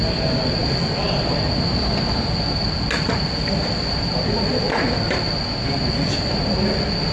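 Crickets chirping steadily in a continuous high-pitched trill, with a few sharp smacks from the field about three and four and a half seconds in, the second the loudest.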